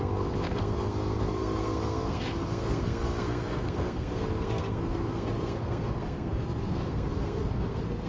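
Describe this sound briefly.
Motorcycle engine running at a steady cruise, its note holding level, over a steady rush of wind noise.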